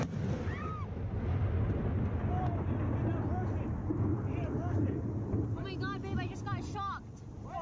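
A close lightning strike: a sudden sharp crack just after the start, then loud thunder rumbling on without a break. Voices cry out several times near the end.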